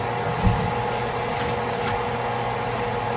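Steady hum of a kitchen appliance motor over the faint hiss of diced potatoes frying slowly in a skillet, with one soft knock about half a second in.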